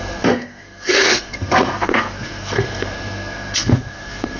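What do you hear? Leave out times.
Scattered sharp clicks and knocks as the fluid-soaked hard disk is set alight.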